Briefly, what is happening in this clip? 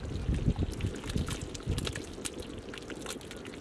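Thick chicken curry being scooped up with a ladle and poured back into a large metal pot: wet slopping and splashing with irregular sharp clicks.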